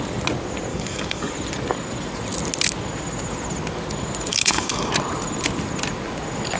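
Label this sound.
sticks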